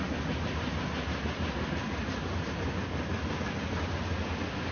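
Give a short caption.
A train passing close by.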